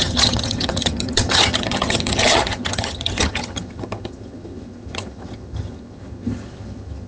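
Merlin Chrome card-pack wrapper crinkling and tearing open, dense for about three seconds, then a few scattered crackles.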